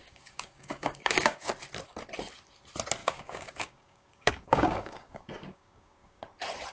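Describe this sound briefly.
Hands tearing open a cardboard trading-card box and its wrapping: irregular rips, crinkles and rustles, some sharp and loud, with short pauses between.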